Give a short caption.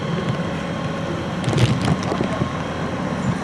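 A full-size truck burning in the engine area.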